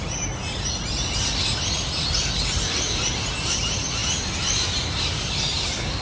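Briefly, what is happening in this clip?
Birds chirping with many short, high calls over a steady low rumble of background noise.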